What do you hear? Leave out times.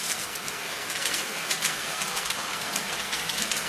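N-scale model train, a class 65 tank locomotive hauling passenger coaches, running on the track with a dense crackle of fine clicks from the wheels.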